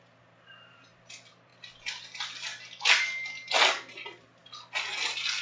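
Crinkly plastic and foil packaging of trading-card packs rustling in irregular bursts as it is handled, loudest twice near the middle.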